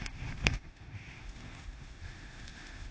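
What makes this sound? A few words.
snowboard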